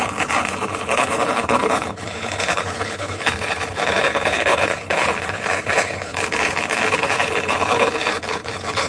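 Brother ScanNCut cutting machine cutting out a fabric shape with its auto blade, its motors whirring as the blade carriage travels and the rollers move the mat back and forth. The whir swells and dips every second or two, with brief pauses as the machine changes direction.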